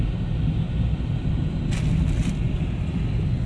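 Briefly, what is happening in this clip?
Road noise inside a moving car.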